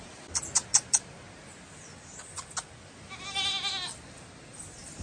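A goat bleats once about three seconds in, a wavering call lasting under a second. Earlier there is a low thump and a few sharp clicks.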